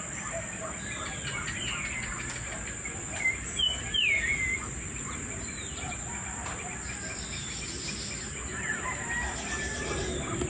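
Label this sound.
birds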